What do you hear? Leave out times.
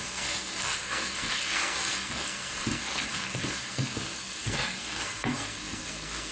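Wooden spoon stirring spinach and bell peppers cooking in cream in a frying pan.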